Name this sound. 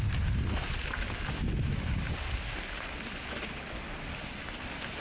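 wind noise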